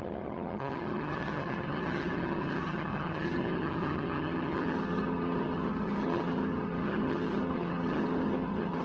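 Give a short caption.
A small speedboat's engine running and growing steadily louder as it approaches.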